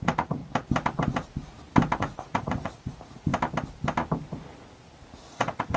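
Felt-tip marker writing and drawing on a wall-mounted paper chart: faint quick scratches and taps in short runs with pauses between.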